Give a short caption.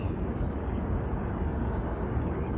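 Outdoor ambience: a steady low rumble of wind and distant background noise, with a few faint bird chirps.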